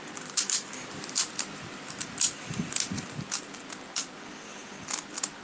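Layers of a 3x3 speedcube being turned by hand to scramble it: irregular sharp plastic clicks, thinning out near the end.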